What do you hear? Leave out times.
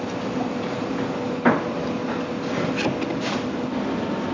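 Commercial kitchen clatter: a handful of scattered knocks and clinks of utensils and containers over a steady background hum.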